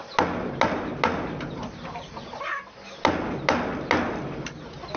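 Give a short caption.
Hammer driving nails into a wooden roof brace: sharp knocks in runs of several quick blows, with short pauses between runs.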